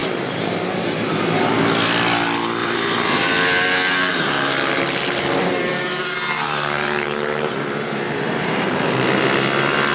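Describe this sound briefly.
Small single-cylinder pitbike and Ohvale minimoto race bikes at full throttle on a racing lap, several engines overlapping as the bikes pass one after another. The engine pitch climbs, drops at each gear change, and falls away as each bike goes by.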